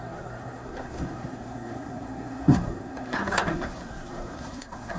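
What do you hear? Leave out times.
Excavator's diesel engine running steadily while it loads logs onto a logging truck.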